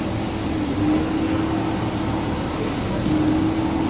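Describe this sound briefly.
Interior of a city transit bus on the move: steady engine and road noise with a constant mid-pitched whine that dips briefly now and then.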